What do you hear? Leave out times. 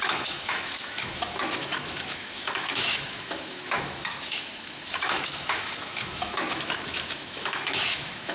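Paper napkin bagging machine running: steady mechanical noise with repeated sharp knocks from its pneumatic pusher and bag sealing and cutting.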